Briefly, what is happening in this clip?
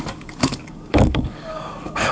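Hands handling the plastic key plate of an Amiga keyboard on a silicone work mat.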